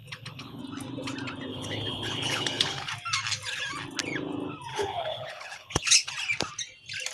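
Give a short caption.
A flock of budgerigars chattering, with continuous chirps, squawks and warbling.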